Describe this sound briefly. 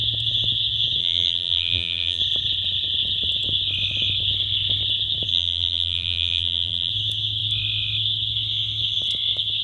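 Night chorus: insects trill steadily and high-pitched.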